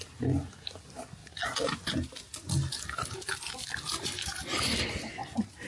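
Animals chewing and crunching cookies, with crackling bites around one and a half seconds in, a few short low sounds near the start and about two and a half seconds in, and a brief noisy huff about four and a half seconds in.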